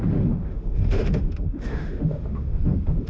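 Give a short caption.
Water slapping and lapping against the hull of a small fishing boat over a steady low rumble, with a few sharp knocks as a fish is handled against a metal ruler on the fiberglass deck.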